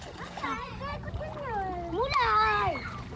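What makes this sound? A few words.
splash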